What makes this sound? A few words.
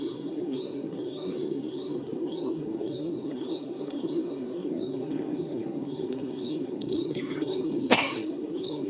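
bird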